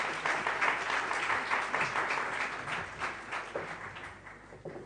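Audience applauding, the clapping dense at first, then thinning into a few scattered claps and dying away near the end.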